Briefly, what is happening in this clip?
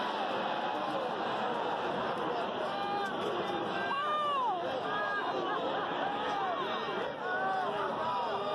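A pack of NASCAR Cup stock cars running at full throttle past the grandstand, their V8 engines blending into one continuous drone.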